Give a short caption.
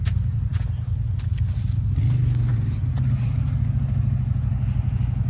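CFMoto ZForce side-by-side's engine running at low revs as it crawls through a deep washout.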